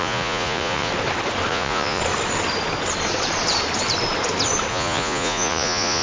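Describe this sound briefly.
Shallow mountain river running steadily over boulders and a small cascade: a constant rush of water.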